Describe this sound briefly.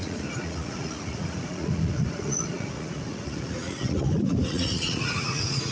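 Motor scooter riding through city traffic: a steady engine and road rumble.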